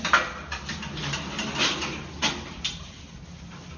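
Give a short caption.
A few sharp knocks and clattering sounds, some with a metallic ring, over a low steady hum.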